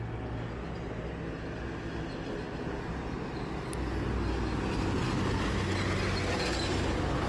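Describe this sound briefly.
Road traffic: motor vehicle engines running nearby.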